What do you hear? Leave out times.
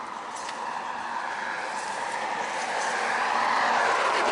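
Cars passing on a road: swells of engine and tyre noise that rise and fade.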